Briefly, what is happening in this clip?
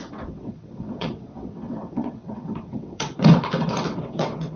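Hand-cranked die-cutting machine running a plate sandwich with a metal tag die through its rollers, cutting a tag from Bristol board. Plastic cutting plates knock and click, the rollers creak.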